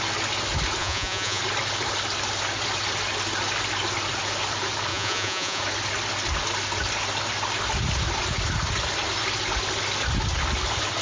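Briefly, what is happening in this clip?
Koi pond water trickling and bubbling steadily over a low, steady hum.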